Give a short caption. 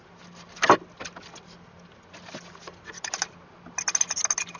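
Metal spoon clinking and scraping against a small ceramic bowl while apricot jam is scooped out, in quick runs of light ringing taps.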